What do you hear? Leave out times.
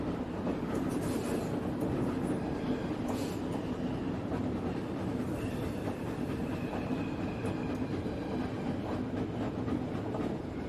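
Diesel railcar heard from the driver's cab.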